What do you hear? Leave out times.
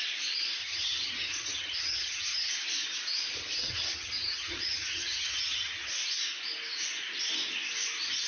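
A room full of caged budgerigars chattering and chirping together in a continuous dense warble.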